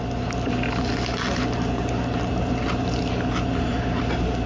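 A person chewing a mouthful of a chicken wrap made with crispy breaded chicken bites, giving faint, irregular crunches over a steady low hum.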